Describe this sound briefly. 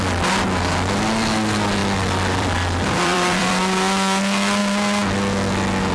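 Mazda RX-4's rotary engine at race pace, heard inside the cabin.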